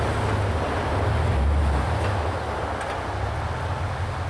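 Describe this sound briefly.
Chevrolet Silverado 2500HD's Duramax diesel engine working under load as the truck pushes snow with a V-plow.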